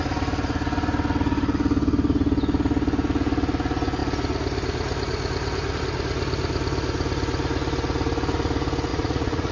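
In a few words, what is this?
motorcycle engine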